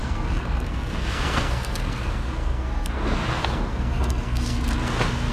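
Boat engine running steadily with a low hum, under wind on the microphone and water sloshing along the hull.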